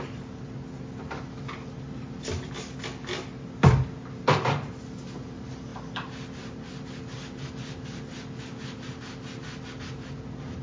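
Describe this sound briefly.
A cloth rubbing over wooden kitchen cabinet doors in many short, repeated wiping strokes.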